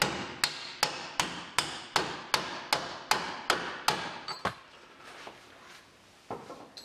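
Hammer blows on a tubular drift held against the inner race of a new rear wheel hub bearing, driving the hub home onto the stub axle. The strikes come steadily, about two and a half a second, and stop about four seconds in.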